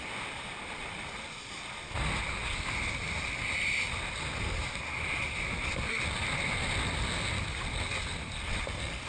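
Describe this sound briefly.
A kiteboard rushing over the water while riding a wave, with wind buffeting the microphone.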